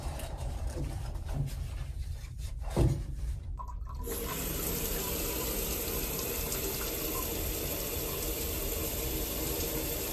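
A handheld shower head spraying water against the wall of a small unit bath, turned on about four seconds in with a steady hiss, over a low steady hum. There is a single knock just before the water starts.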